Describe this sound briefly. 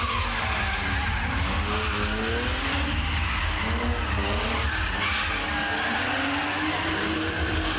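BMW cars drifting, their engines revving up and down and their tyres squealing.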